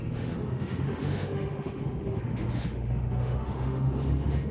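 A heavy vehicle running close by with a low, steady hum that swells in at the start, with faint clicks over it.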